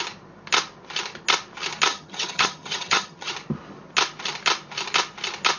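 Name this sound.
camera shutter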